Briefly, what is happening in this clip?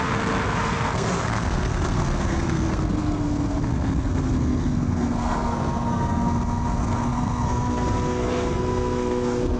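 BMW M1000RR's inline-four engine in a roll-on pull. It cruises steadily.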